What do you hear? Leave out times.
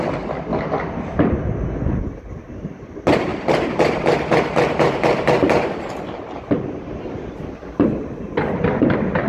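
Celebratory gunfire and fireworks bangs over a city: scattered single bangs.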